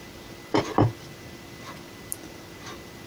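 A serving plate with an upturned metal bundt cake pan on it set down onto a wooden board: two quick knocks close together about a second in, then a faint tick.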